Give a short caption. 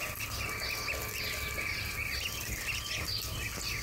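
A flock of ducklings peeping faintly, many short high chirps in quick succession.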